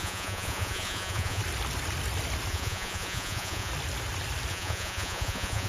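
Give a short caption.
Steady water noise with a few short bird chirps over it.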